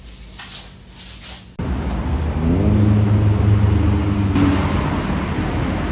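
Street traffic: a quiet room gives way suddenly, about two seconds in, to road noise and a motor vehicle's engine running close by, its pitch rising as it pulls away.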